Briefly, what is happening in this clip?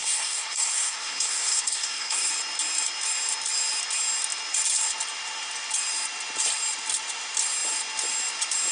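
Dense, rapid clicking and rattling of metal and plastic parts and hand tools being handled while an old stereo unit is dismantled, sped up, with a faint steady high tone underneath.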